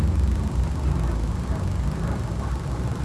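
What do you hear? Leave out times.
City street traffic noise.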